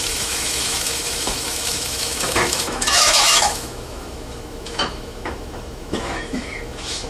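Kitchen work at the stove: a steady hiss with a louder rush about two and a half seconds in. The hiss cuts off suddenly a second later, and a few light clinks of a utensil against pans and dishes follow.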